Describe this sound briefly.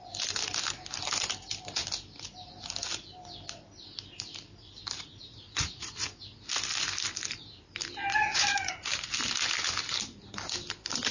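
Plastic wafer-bar wrappers crinkling as they are handled and torn open by hand.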